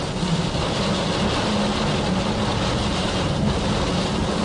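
Tornado wind noise in storm-chase footage: a steady, loud roar with no break.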